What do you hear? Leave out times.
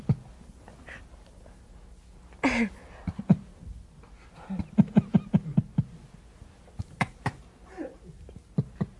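A woman's wordless, quivering vocalizing: breathy gasps, trembling sighs and shaky half-sobs, in a mock-emotional acting impression.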